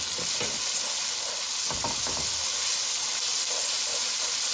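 Spiced tomato masala sizzling in hot oil in a metal wok while a wooden spoon stirs and scrapes through it, with a few sharper knocks of the spoon in the first second. This is the bhuna stage, frying the masala until the oil separates.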